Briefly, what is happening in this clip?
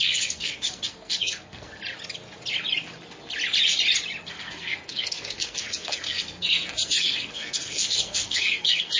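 A flock of budgerigars chattering and chirping continuously in quick, overlapping calls, with a few short lulls.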